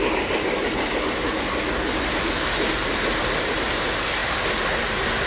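Two O-scale three-rail model trains running past on neighbouring tracks, their metal wheels rattling steadily over the rails.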